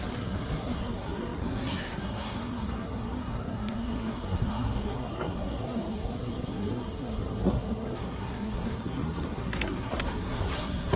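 Boat engine running steadily, a constant low hum, with a few short bursts of noise on top.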